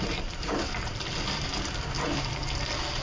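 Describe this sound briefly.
Spatula stirring rice and sorghum flour into hot water and oil in a steel pan.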